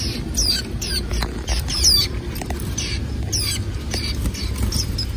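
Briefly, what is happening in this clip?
Young white-eyes chirping.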